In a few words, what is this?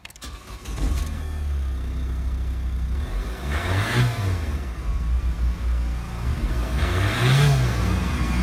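diesel engine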